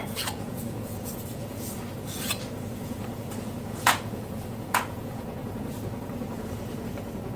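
A handful of light clicks and taps from metal blower parts being handled on a workbench, the two sharpest about three and a half and four and a half seconds in, over a steady low hum.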